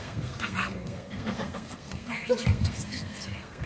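Indistinct voices murmuring in a large hall, over a steady low hum that fades out about three seconds in. A few short knocks and bumps come through, the loudest about two and a half seconds in.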